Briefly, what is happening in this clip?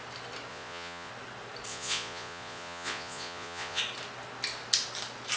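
Crispy fried croaker being pulled apart by hand to pick out the bones.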